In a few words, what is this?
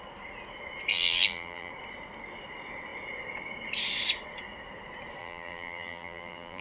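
owl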